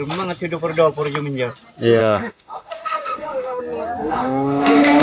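Bull bellowing: shorter calls in the first half, then one long, even-pitched bellow from about four seconds in, the loudest sound here.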